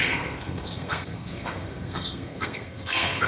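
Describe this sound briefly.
Young chukar partridges calling in short, scattered chirps.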